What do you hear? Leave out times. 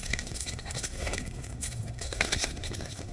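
Foil wrapper of a 1996-97 Topps Finest Basketball card pack crinkling and being torn open by hand: a run of irregular sharp crackles.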